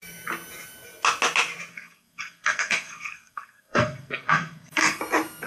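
A series of sharp clicks and knocks, some in quick pairs, from a hard plastic lithium power-tool battery pack and wire connectors being handled and set down on a workbench.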